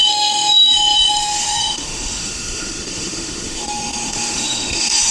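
Norfolk Southern diesel locomotives passing on a curve, with their wheels squealing in several steady high-pitched tones over a low rumble. The squeal fades about two seconds in and comes back near the end.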